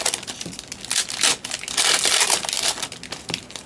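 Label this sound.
card pack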